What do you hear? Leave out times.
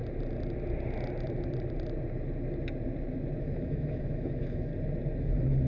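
Car running on the road, heard from inside the cabin: a steady engine and tyre hum.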